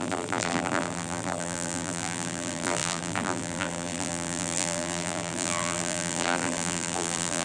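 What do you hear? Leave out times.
Hydraulic excavator running under load as it pulls apart a building.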